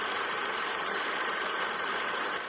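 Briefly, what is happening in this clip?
A film projector running.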